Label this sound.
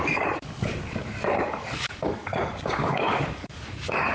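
bricks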